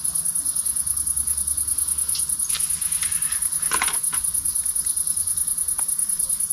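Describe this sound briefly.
Crickets chirring in a steady, high-pitched buzz, with a few scattered clicks.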